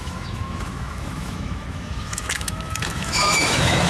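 KOVO silent diesel generator set running with a steady low hum. About three seconds in come a few clicks, then a much louder rushing engine noise.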